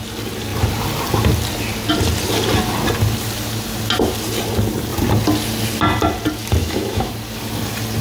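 Wooden spatula stirring a thick chicken kofta and bitter gourd curry in a metal pot, scraping irregularly, with sharp knocks against the pot about three and a half and five and a half seconds in. The curry sizzles lightly as it fries, over a low steady hum.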